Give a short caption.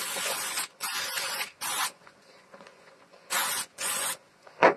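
Aerosol can of spray adhesive hissing.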